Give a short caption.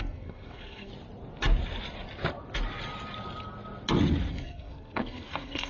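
Irregular sharp metal clanks and knocks at the firebox of an outdoor wood-burning furnace as a metal poker works the coals inside.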